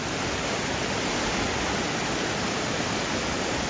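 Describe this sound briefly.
Fast-flowing stream rushing through rocky rapids.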